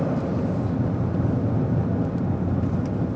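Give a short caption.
Car driving on a paved road, heard inside the cabin.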